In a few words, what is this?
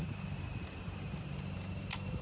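insects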